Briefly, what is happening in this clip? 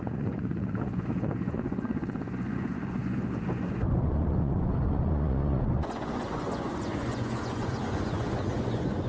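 Mi-8 helicopter's rotor and twin turboshaft engines running in flight: a steady, dense drone. Its character changes abruptly several times as the footage cuts between shots.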